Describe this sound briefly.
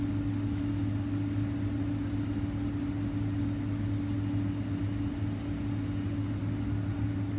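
Steady cabin drone of a Boeing 767-300ER taxiing, its turbofan engines at low taxi power, heard from inside the cabin. A constant low hum with two strong steady tones, no spool-up.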